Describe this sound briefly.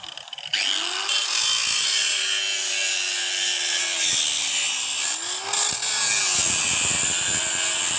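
Angle grinder cutting through a 5-inch steel pipe: a harsh grinding hiss over the motor's hum, whose pitch dips and recovers as the disc bites into the metal.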